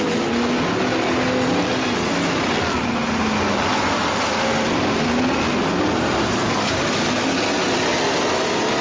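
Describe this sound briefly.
Several demolition derby trucks' engines revving up and down at once, their pitches rising and falling against each other over a steady wash of noise.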